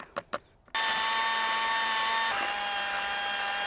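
Cordless drill spinning a mud-mixer paddle through wet concrete mix in a plastic bucket, starting about a second in with a steady whine. The pitch drops slightly partway through as the paddle works the thick mix.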